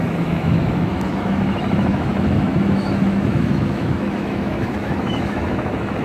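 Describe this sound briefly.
Boat engines running with a steady low hum, over a constant rush of wind on the microphone.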